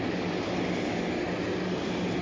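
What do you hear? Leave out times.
An EVB Siemens ER20 diesel-electric locomotive passing close by with a long freight train of loaded timber wagons.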